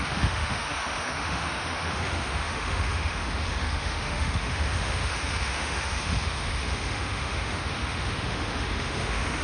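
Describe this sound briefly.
Fountain jets spraying and water splashing into a large basin: a steady hiss of falling water over a low rumble.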